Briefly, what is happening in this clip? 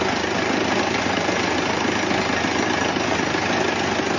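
Borewell drilling rig boring with its air hammer: a steady, loud mechanical clatter and rush of compressed air blowing rock dust up out of the hole, over the rig's running engine.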